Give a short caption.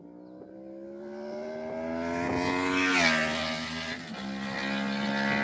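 Honda VFR800F's V4 engine through an SC Project Conico slip-on silencer with the dB killer removed, accelerating past.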